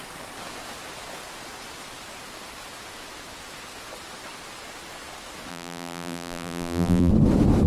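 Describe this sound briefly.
Rainfall on a thunderstorm soundtrack: steady, fairly soft rain.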